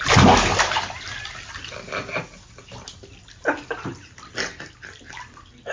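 Water sloshing and splashing in a bathtub: a loud splash about half a second in that dies away, then smaller scattered splashes and drips.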